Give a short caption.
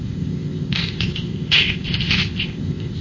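A bottle top clicking and skittering on concrete as a cat bats it about.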